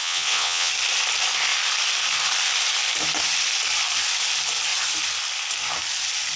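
Ridge gourd pieces sizzling in hot oil in a metal karai while a steel spatula stirs them, with the odd scrape of the spatula against the pan.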